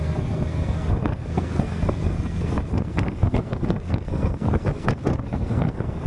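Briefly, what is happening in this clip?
Honda Gold Wing's flat-six engine running at riding speed, with wind rushing over the microphone.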